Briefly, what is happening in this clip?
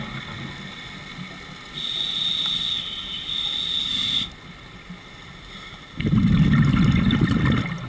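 Scuba diver breathing through a regulator underwater.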